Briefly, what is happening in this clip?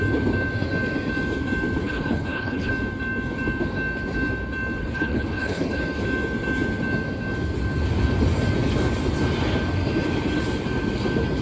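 Freight train rolling past.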